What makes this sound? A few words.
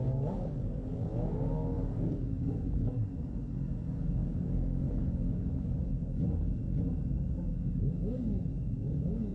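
motorcycle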